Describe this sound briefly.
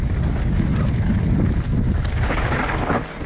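Wind buffeting a helmet-mounted camera's microphone during a fast mountain-bike descent, with the tyres running over dirt and rock and the bike rattling in frequent short knocks over rough, rocky ground.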